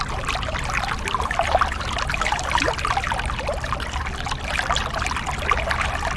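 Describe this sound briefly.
River water flowing steadily, with a dense patter of small splashes.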